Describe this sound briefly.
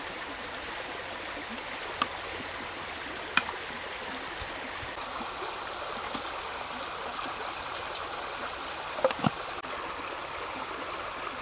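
A shallow stream running steadily, with a few scattered light knocks.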